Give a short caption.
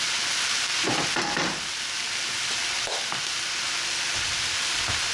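Shredded cabbage and carrot stir-fry sizzling steadily in a wok over a gas burner, the vegetables starting to soften.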